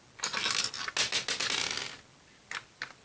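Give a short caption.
Plastic housing of an electric hand mixer clicking and scraping as it is worked apart by hand.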